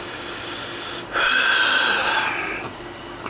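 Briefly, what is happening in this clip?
A man's heavy breathing.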